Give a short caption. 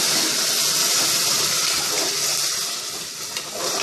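Hot water poured into a hot pressure cooker of fried rice and chicken.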